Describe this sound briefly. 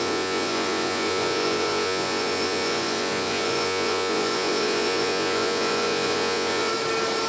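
CNC router's DeWalt router spindle running with a vacuum pulling dust through the dust shoe, routing a carbon fiber sheet. The noise is steady.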